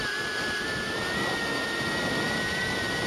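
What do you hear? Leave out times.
Micro FPV drone's motors and propellers whining in flight, the high pitch swaying up and down with throttle.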